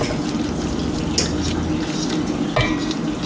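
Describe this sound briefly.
Silicone spatula scraping crumbled cooked fish out of a pan into a stainless steel mixing bowl, with a few short knocks of utensil or pan against the bowl.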